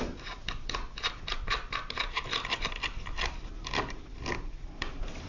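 Many light, irregular clicks and ticks of hand work on an e-scooter's front wheel and fender, closest together around the middle.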